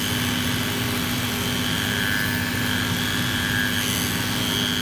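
Shoe-repair trimming machine running steadily, its high-speed carbide cutter trimming the edge of a leather boot sole.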